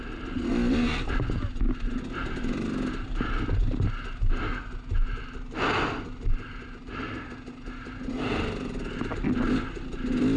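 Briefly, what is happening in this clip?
KTM enduro dirt bike's engine running at a steady idle while the bike is worked through boulders.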